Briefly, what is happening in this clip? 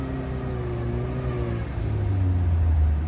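Lada Niva's engine revving up and down under load as the vehicle works through deep, muddy forest ruts.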